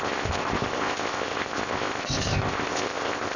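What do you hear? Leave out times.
Light rain falling steadily.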